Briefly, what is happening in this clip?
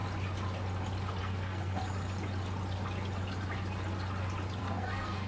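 Steady hiss and low hum of a running room heater.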